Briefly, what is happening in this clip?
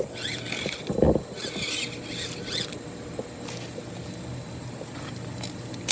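Small Axial SCX24 RC crawler running over rocks.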